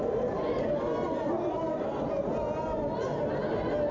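Crowd of spectators at a cage fight, many voices talking and calling out over one another in a steady din.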